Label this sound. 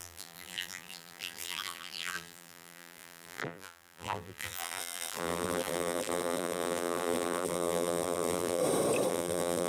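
boiling water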